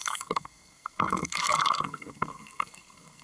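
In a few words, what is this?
underwater bubbling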